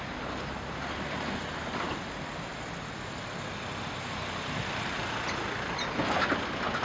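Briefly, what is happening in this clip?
Steady road traffic noise from passing vehicles.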